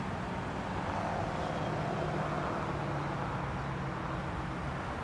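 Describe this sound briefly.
Steady freeway traffic noise: a continuous rush of tyres and engines from many passing cars and trucks.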